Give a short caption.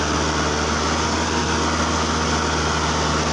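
Engine of a homemade farm truck running steadily.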